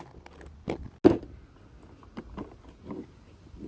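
Sharp clicks and snaps of a lithium-ion tool battery pack being cut and pried apart with hand tools. The loudest snap comes a little over half a second in, and lighter clicks follow.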